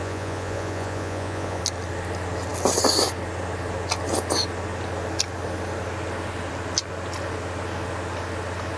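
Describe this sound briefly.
Close-up eating sounds.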